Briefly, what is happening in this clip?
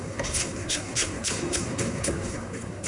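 Kitchen knife finely chopping celery on a chopping board.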